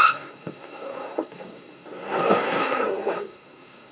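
A sheet of paper being folded by hand: a sharp crinkle right at the start, then about a second of rubbing a little past halfway as the fold is pressed flat against the table.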